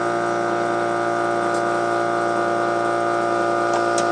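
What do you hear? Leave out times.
A motor on the horse ambulance trailer starts suddenly and runs with a steady, unchanging hum.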